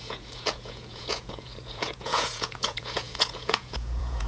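Close-miked mouth sounds of a person eating rice and rice cakes: wet chewing with many small, irregular lip smacks and clicks.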